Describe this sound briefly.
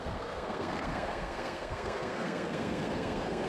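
Small ocean waves breaking and washing over the shoreline rocks.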